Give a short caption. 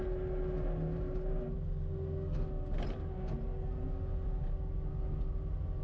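Cat 289D3 compact track loader's diesel engine and hydraulics running under load as it grades dirt, heard from inside the cab: a steady low drone with a steady whine through much of it and engine tones that waver as the machine works.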